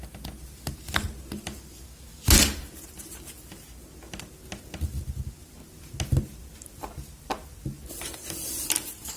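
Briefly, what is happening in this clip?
Small pieces of hard plastic being handled on a cutting mat: scattered light clicks, taps and scrapes as they are picked up and set down, with three sharper clacks standing out.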